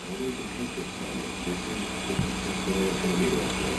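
A steady low hum over an even background noise, gradually getting louder, with a single click about two and a half seconds in.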